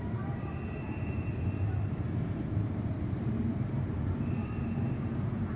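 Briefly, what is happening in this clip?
Steady low rumble of distant city traffic heard from high up.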